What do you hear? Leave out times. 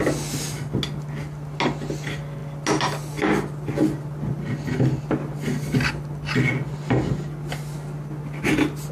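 Carbon-steel Mora Companion MG knife cutting into a pine block: a run of irregular scraping strokes and sharp cracks as the blade slices the wood.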